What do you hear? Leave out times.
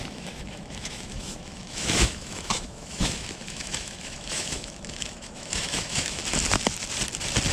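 Rummaging through stored belongings: irregular crinkling and rustling, with several sharp clicks and knocks.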